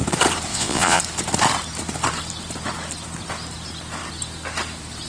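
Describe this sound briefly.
Horse's hooves cantering on a sand arena: a steady run of soft hoofbeats.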